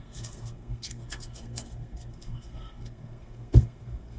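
Trading cards being handled on a table: a string of light clicks and ticks as the cards are tapped, slid and set down, with one low thump about three-quarters of the way through, over a faint steady low hum.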